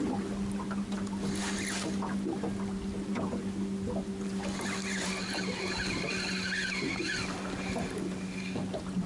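Small waves slapping and lapping against a boat's hull, with scattered splashes, over a steady low hum. A high, squeaky chattering sound comes in for a couple of seconds about halfway through.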